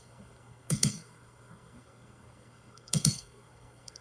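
Sharp computer clicks come in three quick pairs, at the start, about a second in and just past three seconds: someone clicking through presentation slides while looking for one.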